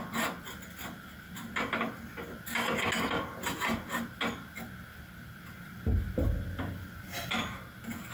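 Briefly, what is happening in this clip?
Scraping, rubbing and light clicks of a woodstove baffle being worked by hand into place at the top of the firebox, the last piece not yet seating in its detent.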